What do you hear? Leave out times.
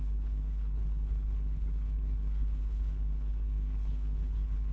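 Steady low electrical hum with a buzz of evenly spaced fixed tones above it.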